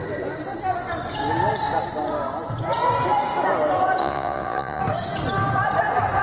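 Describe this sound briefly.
A basketball bouncing on a hardwood court in a large, echoing sports hall, with players' and spectators' voices.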